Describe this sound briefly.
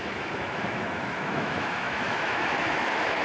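A car passing on the road.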